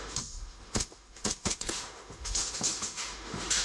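Airsoft pistol shots, six sharp cracks. A single shot comes first, another about a second in, then a quick string of four within half a second.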